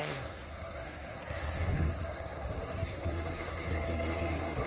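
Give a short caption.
String trimmer engine running at high revs while cutting grass along a concrete edge, the pitch wavering as the throttle is worked.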